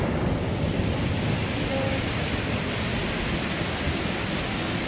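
Waterfall: falling water making a steady, dense rushing noise.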